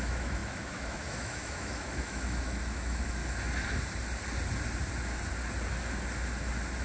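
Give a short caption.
Ocean surf breaking and washing in a steady roar, with wind buffeting the microphone in a deep rumble.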